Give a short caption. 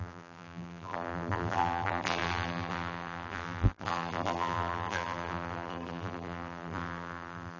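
Table tennis rallies: the ball clicks back and forth between rubber paddles and the table in quick runs of hits, echoing in a large gym hall.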